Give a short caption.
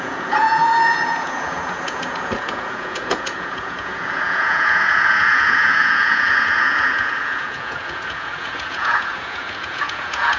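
Steam locomotive sounds on a model railway layout: a steady hiss.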